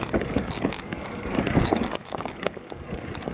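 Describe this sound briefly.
Mountain bike rolling down a dirt singletrack: tyre noise on the dirt, with knocks and rattles from the bike as it goes over bumps, heard through a handlebar-mounted camera.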